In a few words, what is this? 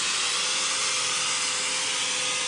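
angle grinder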